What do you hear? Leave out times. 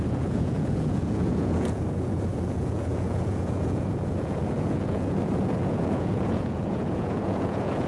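Maxum 2400 SCR cruiser's sterndrive engine running steadily under way, with wind buffeting the microphone.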